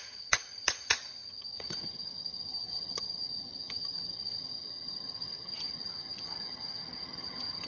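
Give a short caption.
Rapid series of sharp taps and knocks on the plastic casing of an air conditioner's indoor brushless DC fan motor, struck with a tool to seat the motor back together after its Hall-sensor IC was replaced.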